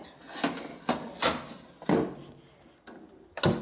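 Metal baking tray sliding into a Cuisinart countertop toaster oven and the oven door closing: a handful of irregular clanks and clicks, the loudest near the end.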